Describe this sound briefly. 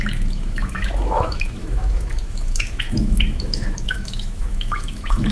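Supercooled cola trickling from a plastic bottle onto a mound of freshly frozen cola slush in a cupped hand, with many small irregular drips and a few short gurgles as the liquid freezes on contact and the runoff drips away.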